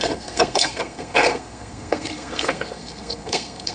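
Irregular plastic clicks and knocks from a car fog light's housing and bulb socket being handled, as the bulb socket is twisted and pulled out of the back of the housing.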